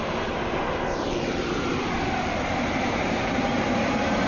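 New Holland T8.435 Blue Power tractor's Cursor 9 six-cylinder diesel working under ploughing load as the tractor drives past close by, with a steady engine drone. About a second in, a whine falls in pitch as it goes by, and the whole sound is more like an aeroplane.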